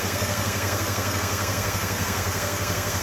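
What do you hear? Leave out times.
Yamaha YZF-R25's 249 cc parallel-twin engine idling steadily.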